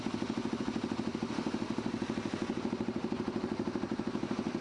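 Motorcycle engine idling while the bike stands still, a steady, even putter of about twelve beats a second.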